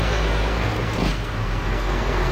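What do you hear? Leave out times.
Heavy truck's diesel engine running steadily, heard inside the cab.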